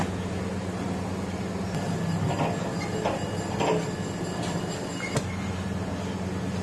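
Electric dough mixer running with a steady hum as its hook kneads a large batch of dough in a steel bowl, with a few soft knocks around the middle.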